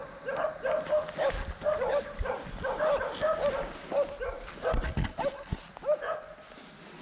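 Short animal calls, dog-like, repeating about three times a second and stopping about six seconds in. A single low thump of handling noise comes about four and a half seconds in.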